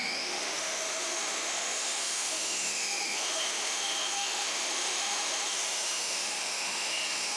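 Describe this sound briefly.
Craftsman table saw cutting wooden strips: a few knocks.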